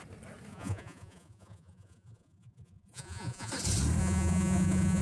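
BMW N52 straight-six petrol engine cranked by the starter and catching almost at once, about two-thirds of the way in, then running steadily at idle.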